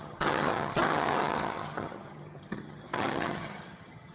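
Aerial fireworks bursting overhead: two sharp bangs about half a second apart near the start, the second the loudest, then two fainter ones around three seconds in. Each bang trails off in a long, fading echo.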